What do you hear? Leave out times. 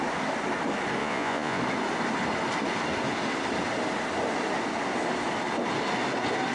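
A loco-hauled passenger train departing, its coaches rolling past at close range with scattered clicks from the wheels over the track. It grows steadily louder as the train gathers speed.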